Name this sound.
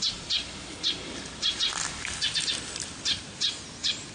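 bird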